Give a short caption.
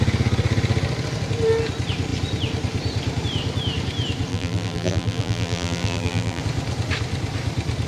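A small engine idling steadily, a fast even low pulsing hum.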